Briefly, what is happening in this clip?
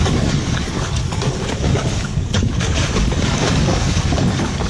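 Wind buffeting the microphone over water splashing, as tuna thrash and churn the surface beside the boat.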